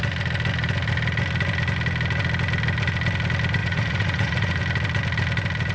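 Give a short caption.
1977 Yamaha RD400's two-stroke twin idling steadily while the carburetor's air screw is turned out further to set the idle mixture.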